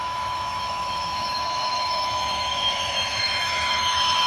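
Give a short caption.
Electric motor whine of model trains running on a model railway layout, with a steady high tone underneath. The whine swells.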